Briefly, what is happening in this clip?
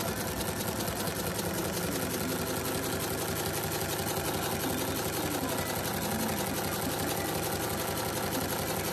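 LEGO Technic pneumatic engine running steadily, its cylinders and valve making a fast, even clatter over a hiss of air.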